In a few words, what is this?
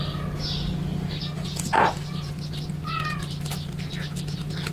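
animal call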